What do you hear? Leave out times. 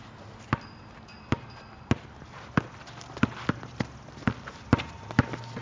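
Basketball dribbled on an asphalt court.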